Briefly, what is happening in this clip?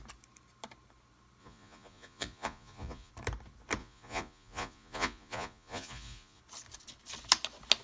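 Precision screwdriver clicking and ticking as it turns small captive screws out of a MacBook's metal access bracket, in three runs of rapid clicks with short pauses between them.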